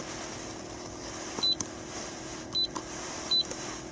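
iCarsoft i930 diagnostic scan tool's keypad beeping as its buttons are pressed to step through the menus: four short high beeps at uneven intervals.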